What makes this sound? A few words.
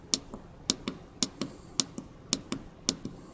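push button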